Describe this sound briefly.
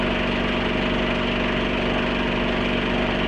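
Film projector running: a steady mechanical whir and clatter over a constant hum, starting abruptly and holding unchanged.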